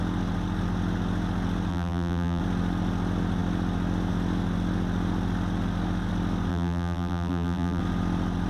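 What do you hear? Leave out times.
Quicksilver Sport 2S ultralight's engine and propeller idling steadily.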